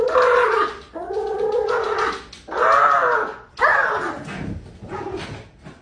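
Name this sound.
dog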